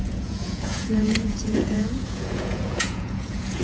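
A brief murmured voice about a second in, without clear words. Two sharp clicks come with it, the louder one about three seconds in, over a faint steady hum.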